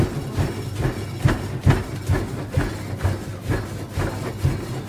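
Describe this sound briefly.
Gloved hands kneading a large batch of çiğ köfte mixture in a steel bowl: irregular wet squelching and slapping strokes over a steady low hum.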